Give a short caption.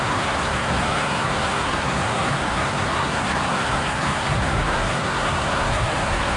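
Fast river running over rocks in rapids: a steady rush of water.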